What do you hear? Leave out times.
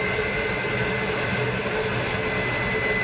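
MiG-15's centrifugal-flow turbojet running while taxiing, heard from inside the cockpit.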